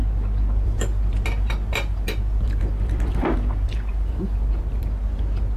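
Close-miked chewing of satay meat, with sharp wet mouth clicks and smacks scattered through, loudest a little after three seconds in, over a steady low hum.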